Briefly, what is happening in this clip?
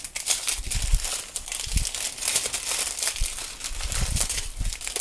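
Small plastic bags of diamond-painting drills crinkling as they are handled and laid out on a plastic-covered canvas.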